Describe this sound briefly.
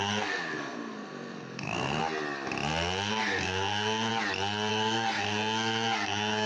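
Small two-stroke chainsaw engine running off the wood.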